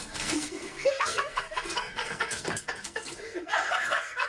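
A person laughing and chuckling in short breathy peals.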